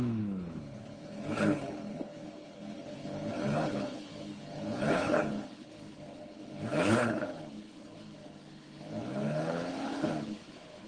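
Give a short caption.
Several modified car exhausts revving in turn: a Honda S2000 four-cylinder with an aftermarket dual exhaust, a 1998 BMW E36 M3 with a Corsa exhaust, and a straight-piped VW Jetta 2.5 five-cylinder. First comes a long rev that climbs and is held.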